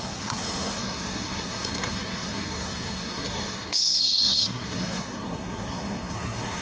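Steady outdoor background noise with a low hum and a small click about half a second in; about four seconds in, a brief, loud, high-pitched squeal that slides slightly down in pitch and stops after under a second.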